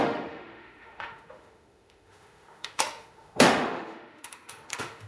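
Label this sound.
rifle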